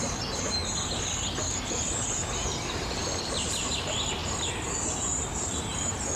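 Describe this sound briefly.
Eurasian nuthatch calling: faint, high, repeated notes and rapid trills. The title takes these for alarm or distress calls at a cat.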